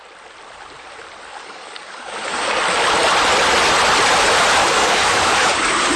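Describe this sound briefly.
Waterfall splashing into a pool.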